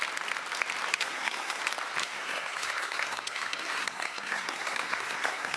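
An audience applauding steadily, with many overlapping hand claps.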